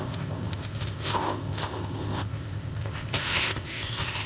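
Paper banknotes rustling and sliding softly on a wooden tabletop as they are squared into stacks, then a black cash-envelope binder being handled near the end, over a faint steady low hum.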